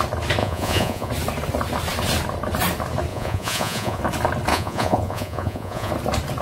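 Beef sinigang simmering in a stainless steel pot, with irregular small popping and crackling throughout, while a spoon stirs the broth and pak choi.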